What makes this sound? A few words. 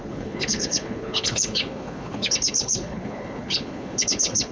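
blackbird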